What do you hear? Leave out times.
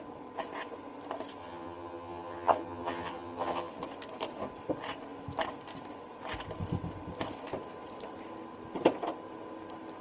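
Safety knife cutting leather along a steel rule on a cutting mat.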